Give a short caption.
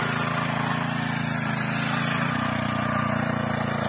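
Small 7 hp petrol engine of a walk-behind power weeder running steadily under load while its tines till wet paddy-field mud. The engine note shifts a little in pitch a few times.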